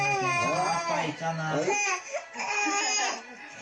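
A baby fussing with cry-like vocal sounds, mixed with adults' voices and laughter.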